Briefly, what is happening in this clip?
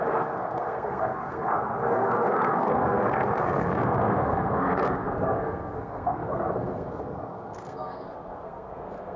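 F-15J fighter jet's twin afterburning turbofan engines passing overhead.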